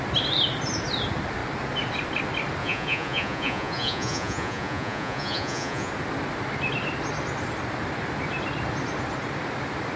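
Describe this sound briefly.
Small birds chirping and calling over the steady rush of a river.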